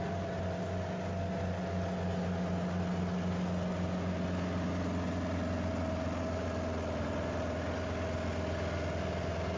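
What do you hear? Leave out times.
Engines of a tracked farm cart and a combine harvester running steadily under load as the combine tows the bogged, rice-laden cart out of deep mud by a chain. A low, even engine beat with a thin steady whine over it.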